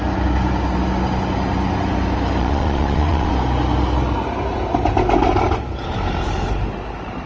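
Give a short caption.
Ford CL9000 cabover semi tractor with a Caterpillar 3406B inline-six diesel, driving off under load. The engine note rises and drops several times as it pulls through the gears.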